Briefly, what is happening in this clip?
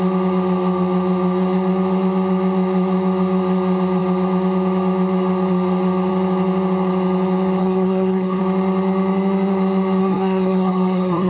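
Multirotor drone's electric motors and propellers whining steadily in flight, heard from a camera mounted on the drone.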